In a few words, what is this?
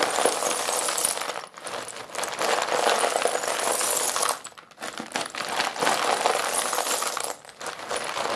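chalk sticks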